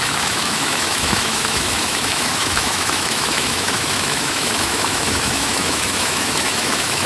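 Several fountain jets splashing down into a shallow pool: a steady hiss of falling water, flecked with small drip-like splashes.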